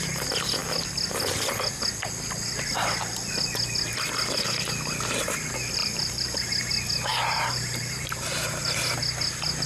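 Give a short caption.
Insects chirping in rapid, even pulses over a steady high buzz. A few short wet smacks and slurps of someone eating noodles and chewing mushroom break through now and then.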